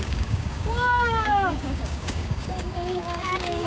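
A young child's drawn-out, high-pitched call about a second in, its pitch sliding slightly down. A second, lower and steadier call is held near the end, over a low car-engine rumble.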